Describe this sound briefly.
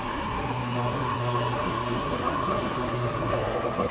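Sydney Trains Waratah A-set electric double-deck train departing the platform, its cars rolling past with a steady rumble. A whine from the electric traction motors rises as it picks up speed.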